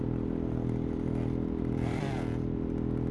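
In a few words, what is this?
chainsaw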